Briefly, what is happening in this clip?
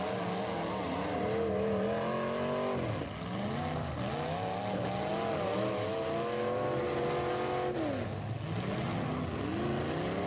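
Demolition derby cars' engines revving hard through open header pipes, pitch climbing and falling over and over as the cars accelerate and push into each other, with a few engines running at once.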